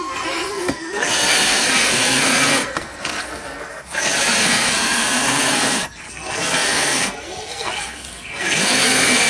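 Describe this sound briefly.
Radio-controlled scale crawler's electric motor and geared drivetrain whining in about five bursts as the throttle is applied and released, with short pauses between them; the pitch rises and falls with motor speed.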